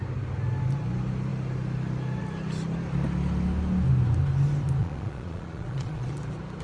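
A low, steady hum that grows louder from about a second in and eases back after about five seconds, with a few light clicks of a camera strap being handled.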